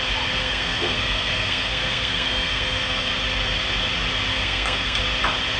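Hair dryer running steadily: an even rush of air with a constant low hum. A couple of faint ticks come near the end.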